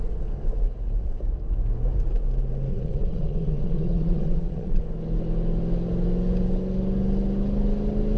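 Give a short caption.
Mercedes SLK 55 AMG's V8 engine under acceleration, heard from inside the car. Its note rises in pitch through two long pulls and drops sharply at each gear change.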